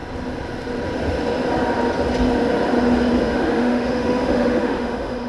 Sound effects > Vehicles
Sound recording of a tram passing by. Recording done in Hallilan-raitti, Hervanta, Finland near the tram line. Sound recorded with OnePlus 13 phone. Sound was recorded to be used as data for a binary sound classifier (classifying between a tram and a car).